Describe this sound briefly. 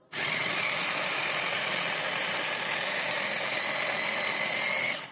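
Electric mini food chopper grinding red chillies, bird's-eye chillies, shallots, garlic, galangal and ginger into a spice paste. A few clicks as the lid and motor head are fitted.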